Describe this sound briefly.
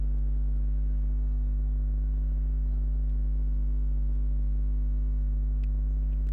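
Steady electrical mains hum: a deep constant drone with a ladder of evenly spaced higher tones above it, unchanging throughout.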